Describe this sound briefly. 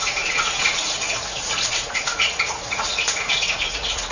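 Hot oil in a kadai sizzling, with many small crackles, as fried chicken pakoras are lifted out with tongs.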